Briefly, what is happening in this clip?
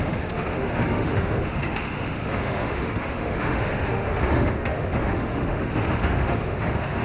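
Steady, loud rush of water spraying along the side of a moving fishing boat and churning in its wake, with a low rumble underneath.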